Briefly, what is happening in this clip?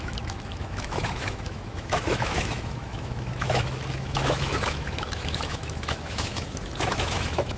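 Wind buffeting the microphone as a steady low rumble, rising in several louder gusts, over the rush of the river's current.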